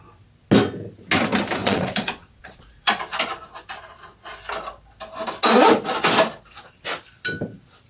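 Workbench handling noises: a sharp knock about half a second in, then irregular bouts of scraping and rattling as tools and small lamp hardware are handled.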